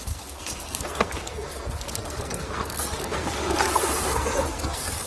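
Sea water washing and trickling among the rocks of a breakwater shore, a steady wash with a small click about half a second in.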